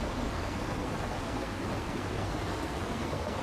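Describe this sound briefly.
Fast-flowing stream running over rocks in shallow rapids, making a steady, even rush of water.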